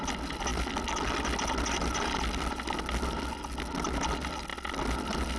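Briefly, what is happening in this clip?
Mountain bike riding fast down a gravel trail, heard from a camera mounted on the bike or rider: wind buffeting the microphone with a heavy rumble, tyres crunching over loose stones and the bike rattling over bumps.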